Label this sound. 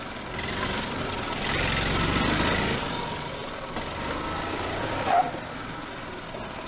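golf cart engine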